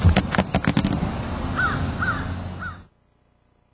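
A quick run of sharp knocks in the first second, then a bird calling three times over outdoor background noise. The sound cuts off about three seconds in.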